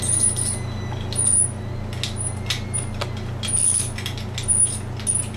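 White plastic washbasin drain fitting squeaking and clicking in short, irregular bursts as its reverse-threaded plastic nut is twisted loose by hand.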